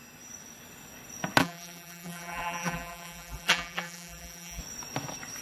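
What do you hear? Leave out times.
Leatherman Charge multi-tool's can opener being levered through the rim of a tin can.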